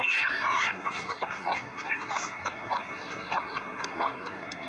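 Chickens squawking and clucking as a rooster chases a young hen: a loud squawk in the first second, then a run of short, repeated clucks.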